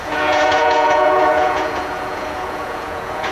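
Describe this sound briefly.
Diesel locomotive horn of the approaching Holiday Train, sounding a multi-note chord in blasts.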